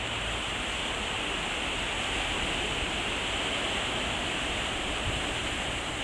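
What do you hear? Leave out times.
Ocean surf breaking and washing in: a steady rush of water noise that rises and falls gently with the waves.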